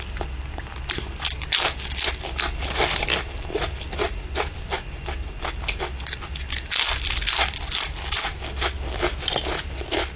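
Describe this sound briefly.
A crisp chip being bitten and chewed close to the microphone. Sharp crunches come in three main bursts of several each, with quieter chewing crackle between them.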